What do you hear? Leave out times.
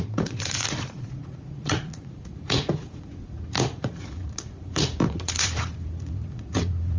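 Thick, creamy self-inflating slime squished and pressed by hand, giving irregular crackling bubble pops as air pockets burst under the fingers.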